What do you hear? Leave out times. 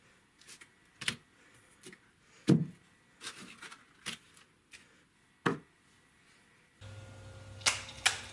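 Scattered sharp clicks and taps.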